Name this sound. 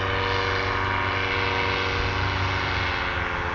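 aircraft engine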